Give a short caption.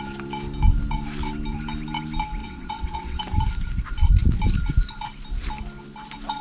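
Herd of goats walking past.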